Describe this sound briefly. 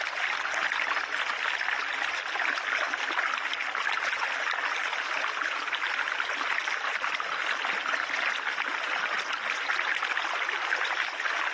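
Spring water running steadily along a moss-covered limestone tufa channel, an even trickling rush with no breaks.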